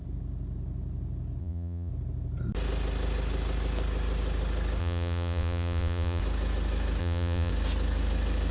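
BMW 118d's N47 2.0-litre four-cylinder common-rail diesel idling steadily. It is first heard as a muffled low hum from inside the cabin, then about two and a half seconds in switches abruptly to the louder, clearer idle at the exhaust tailpipe.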